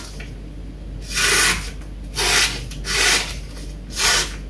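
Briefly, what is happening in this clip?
Freshly sharpened Takamura Chromax knife slicing through a glossy paper flyer, a paper-cutting sharpness test.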